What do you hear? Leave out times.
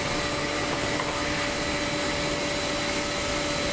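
VIET wide-belt calibrating sander running: a steady whirring hum with a constant rushing noise while a board is fed through for sanding.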